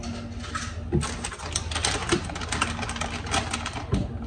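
Clear plastic bacon packaging crinkling and crackling as hands work strips of bacon out of it. A rapid, irregular run of crackles starts about a second in.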